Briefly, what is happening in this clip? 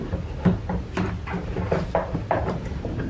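Scattered light knocks, clicks and rubbing of plastic and rubber as a new air filter and its ribbed rubber intake duct are pushed back into the plastic airbox, over a faint low steady hum.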